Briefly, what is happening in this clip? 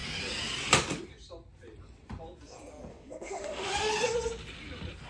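Small electric motor of a toy remote-control car whirring as the car drives across a hardwood floor.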